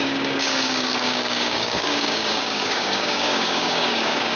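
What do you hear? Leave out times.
A sawmill band saw cutting timber as planks are fed through: a steady motor hum under a dense rasp of blade on wood, with a few short gaps.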